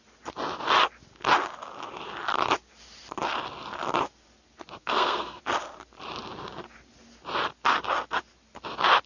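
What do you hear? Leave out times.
Felt-tip marker scratching across lined paper in a run of short handwriting strokes, with brief pauses between characters.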